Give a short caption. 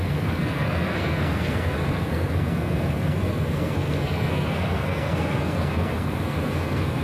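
Road and engine noise heard inside a moving vehicle on a highway.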